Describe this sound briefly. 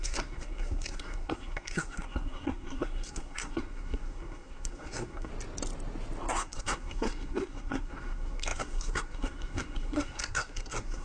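Close-miked eating: crisp crunching and chewing with many quick, irregular crackles and clicks.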